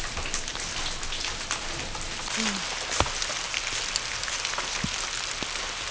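Steady rain falling, with scattered sharp ticks of drops striking nearby surfaces.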